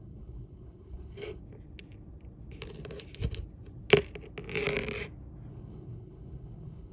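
Hands handling monofilament fishing line and small terminal tackle on a tabletop: scattered soft rustles and scrapes, with one sharp click a little past three and a half seconds in as the tackle is handled.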